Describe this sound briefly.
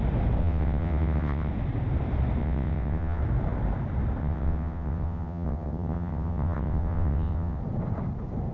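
Car driving along a road, with wind rushing and buffeting over the camera's microphone under the road and engine noise.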